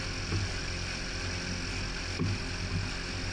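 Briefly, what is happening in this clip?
Outboard motor running steadily under way, towing a jet ski.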